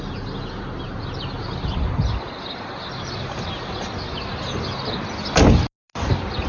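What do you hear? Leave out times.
A car door on a 2015 Tesla Model S being shut.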